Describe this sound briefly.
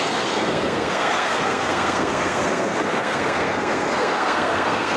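Double-stack container train's well cars rolling past: a steady rumble and clatter of steel wheels on the rails, with a faint thin squeal from the wheels.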